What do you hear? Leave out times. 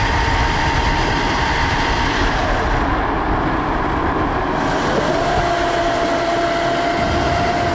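The 48-volt, 2,000-watt electric motor of a chain-drive Razor MX400 mini bike under throttle.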